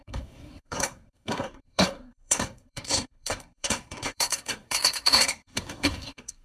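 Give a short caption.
Kitchen things being handled and set down: a quick, irregular run of clinks, clacks and knocks of dishes and containers on a countertop.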